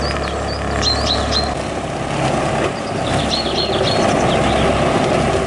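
Tractor-driven flail verge mower running steadily as it cuts roadside grass, a low drone that eases for a moment midway and then returns. Short high chirps sound over it several times.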